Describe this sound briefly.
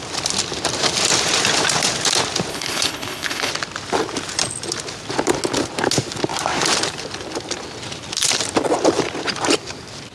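Small dry twigs snapped off branches by hand into kindling: a string of sharp, irregular cracks with the rustle of the twiggy branches between them.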